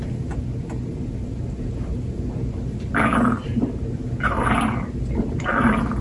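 Close-miked gulps of a drink swallowed from a can: three swallows just over a second apart.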